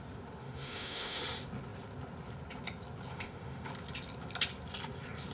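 A person slurping up a mouthful of jjapaghetti (black bean sauce instant noodles) about half a second in, then chewing, with a few short sharp clicks near the end.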